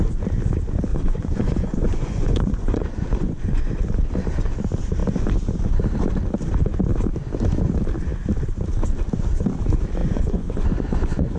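Footsteps of a person walking briskly through dry grass, with wind buffeting the microphone in a steady low rumble.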